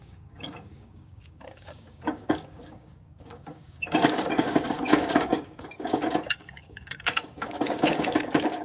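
A few scattered clicks of metal hardware, then a ratchet wrench clicking rapidly in two spells of about two seconds each while a bolt on the blower's handle is tightened.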